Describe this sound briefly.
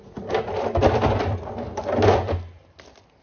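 Hollow knocks and thumps from handling empty blue plastic drum barrels while rubber Uniseals are pushed into their side holes.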